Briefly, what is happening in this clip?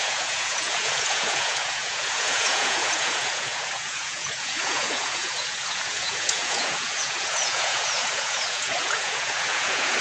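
Steady rushing of flowing river water, with a couple of faint sharp clicks.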